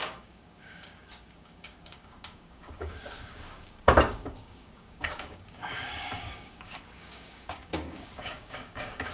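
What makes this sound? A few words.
drill chuck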